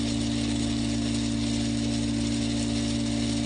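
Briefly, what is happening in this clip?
Heavy rain hissing and pattering on a moving car's windshield and roof, with a steady low hum under it.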